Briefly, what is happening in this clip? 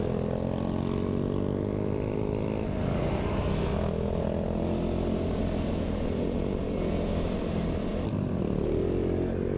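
An everyday road motorcycle's engine running under load on rough rocky ground. It is steady, and its pitch rises and falls a little as the throttle changes.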